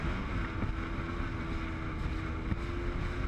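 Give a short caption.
Sea-Doo jet ski engine running under way, its pitch shifting with the throttle.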